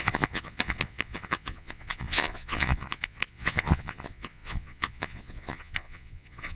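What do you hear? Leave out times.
Mountain bike descending a dirt singletrack at speed: a continuous, irregular clatter and knocking as the bike and its suspension fork bounce over roots and bumps, over the rush of tyres on dirt and passing air.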